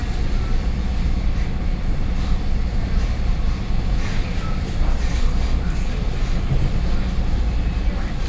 Houli District, Taichung City - Local Train
from Tai'an Station to Fengyuan Station, Zoom H4n+ Soundman OKM II
Taichung City, Taiwan, 8 October 2013, ~11:00